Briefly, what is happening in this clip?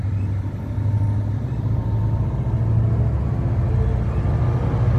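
NJ Transit passenger coaches rolling past with a steady low rumble of wheels on rail.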